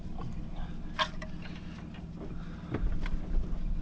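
A vehicle engine running with a steady low hum, with a few short clicks and knocks over it.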